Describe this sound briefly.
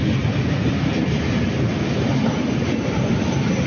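Intermodal freight train's container wagons rolling past close by at speed: a loud, steady rumble of steel wheels on the rails.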